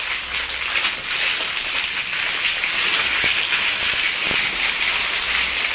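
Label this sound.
rain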